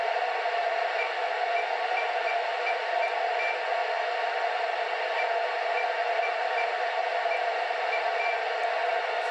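Steady FM static hiss from an Icom IC-2720 dual-band transceiver's speaker, its squelch open on the 70 cm downlink of the SO-50 amateur satellite. Only noise comes through and no satellite signal is heard, because the antenna is not suited to satellite reception.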